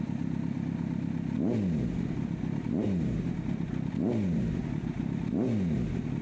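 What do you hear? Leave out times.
Kawasaki Z900's inline-four idling through an Arrow GP slip-on exhaust.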